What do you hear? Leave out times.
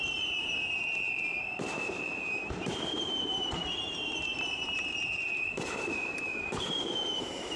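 Aerial fireworks shells bursting.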